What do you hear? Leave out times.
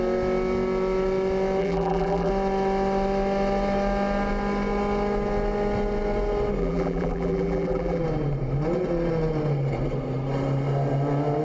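VW Rabbit GTI race car's four-cylinder engine heard from inside the cabin, run hard through a lap.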